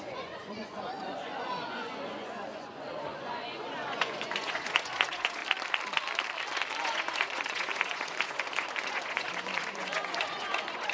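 A crowd's voices and calls, then clapping that joins in about four seconds in and goes on as dense applause. It is the audience's applause for one contestant, being scored by an applause meter.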